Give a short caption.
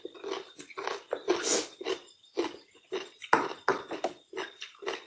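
A person biting and chewing crunchy food close to the microphone.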